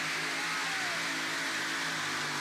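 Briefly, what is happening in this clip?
Pulling tractor's engine running hard at a steady high speed.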